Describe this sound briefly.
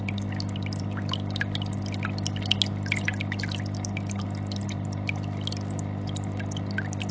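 Aquarium air bubbler bubbling in a stream of small pops and plinks over the steady low hum of a vibrating fish tank filter.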